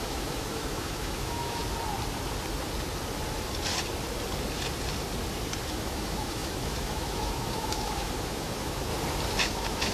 Soundscapes > Nature
Night-time Sounds
Sounds that can be heard are: tawny owl, red fox and dog, all in the distance. There are some sounds of an animal moving and making a squeaking sound that are closer. Though I am not certain, I think these may be a rabbit. There are many wild rabbits in the area. This was an unattended recording with the Zoom H1e and Earsight stereo pair of mics being left overnight in a hawthorn tree. The time is approximately 01:00 in the morning. Recorded in East Sussex, UK.
nature, owl, night, night-time, field-recording, nighttime, fox